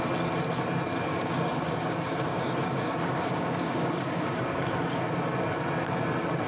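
A 12-inch ruler scraping across a glassblower's marver in quick, repeated strokes, over a steady background hum.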